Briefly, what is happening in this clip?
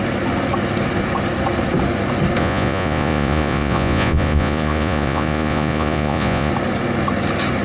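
Multimammate mice eating somen noodles and scrabbling in dry coconut-fibre and seed bedding: a steady rustle with scattered small clicks and taps.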